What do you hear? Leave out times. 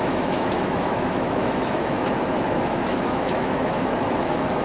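Steady cabin noise of an Airbus A380-800 in flight, an even rush of air and engines, with a few light clicks of foil and cutlery on the meal tray.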